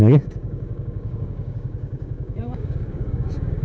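Yamaha motorcycle engine running steadily at low riding speed, a fast even pulsing rumble heard from the rider's seat.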